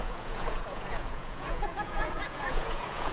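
Beach ambience: a steady rush of surf and wind, with faint voices of people in the distance about halfway through.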